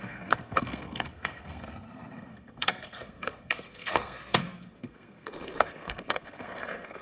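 Ice hockey skates scraping and carving on outdoor ice while a hockey stick handles and shoots a puck, giving repeated sharp clacks of the stick blade on the puck and on the ice.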